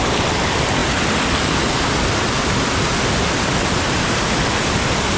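Loud, steady rush of a waterfall's falling and churning water, an even roar without a break.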